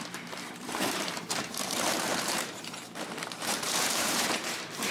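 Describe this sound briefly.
Crumpled brown packing paper and bubble wrap rustling and crinkling continuously as a hand rummages through them in a cardboard box, in uneven surges.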